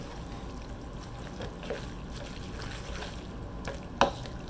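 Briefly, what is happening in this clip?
Two wooden spoons stirring and tossing angel hair pasta, chicken and broccoli in sauce in a nonstick wok: soft, scattered knocks of wood against the pan, about ten in all.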